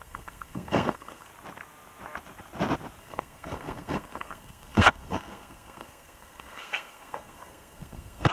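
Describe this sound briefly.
Irregular knocks, thuds and rustling of things being handled at close range, like a door or panel being moved.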